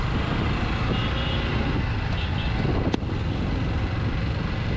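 Steady rumble of a motorcycle ride in traffic, with wind and engine noise on the microphone, faint short high beeps of vehicle horns, and a single sharp click about three seconds in.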